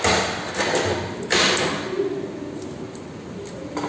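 A few light clicks and knocks from connecting leads being handled and plugged into meter and rheostat terminals. The clearest come about a quarter second in and about one and a half seconds in, the second one the loudest.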